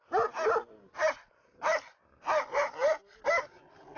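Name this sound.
dog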